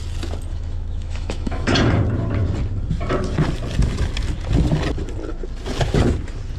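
Gloved hands rummaging through a cardboard box: cardboard flaps scraping and bending, plastic wrapping crinkling, and scattered knocks, over a steady low rumble.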